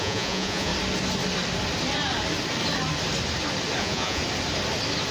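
Steady drone of a 2004 New Flyer D40LF diesel city bus, heard from inside the cabin while it is moving. A low engine hum drops away about halfway through.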